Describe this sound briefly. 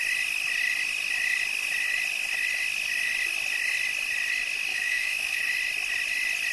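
Night chorus of insects and frogs.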